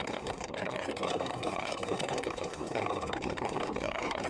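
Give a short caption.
Mountain bike riding fast along a dirt forest trail, heard through a camera mounted on its front suspension fork: a steady rush of wind and tyre noise with a constant rattle.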